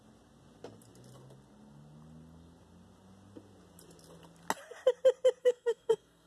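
A sharp click, then a quick run of about seven short, pitched chirps, roughly five a second, from a black cat chattering close to the microphone.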